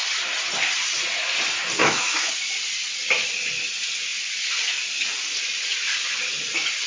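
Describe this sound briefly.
Kitchen tap running steadily into the sink while a pan is washed, with occasional knocks and clatter of cookware against the sink.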